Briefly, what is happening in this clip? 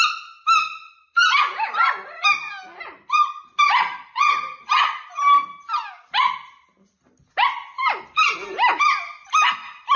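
A litter of Samoyed puppies yapping: a rapid string of short, high-pitched barks from several puppies at once.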